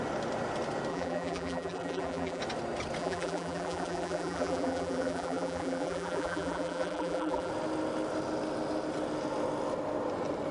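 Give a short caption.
Straight-six Detroit Diesel Series 60 EGR engine of an MCI D4500 commuter coach running steadily.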